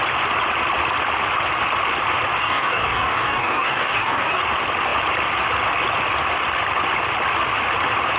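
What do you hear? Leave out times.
Heavy rain falling on a creek and the surrounding leaves: a steady, even hiss with no thunder.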